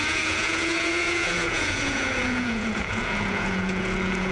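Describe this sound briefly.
Onboard sound of a Legends race car's Yamaha four-cylinder motorcycle engine at racing speed.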